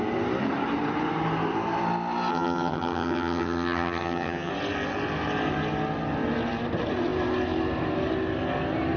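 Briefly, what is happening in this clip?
Two drag-racing cars launching and accelerating hard down the strip, their engines climbing in pitch and dropping back several times as they shift through the gears.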